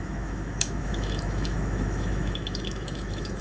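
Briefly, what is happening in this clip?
Hot pour-over coffee dripping onto ice in a glass server.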